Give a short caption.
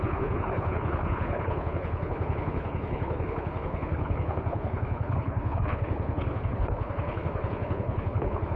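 Tube-well pump engine running steadily with an even low pulse, with water gushing from the outlet into the tank.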